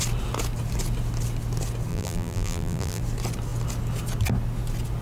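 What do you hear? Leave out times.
Glossy trading cards being flipped through by hand: soft clicks and slides of card stock.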